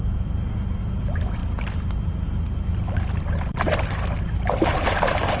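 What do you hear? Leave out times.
Hooked common carp thrashing at the surface of shallow water.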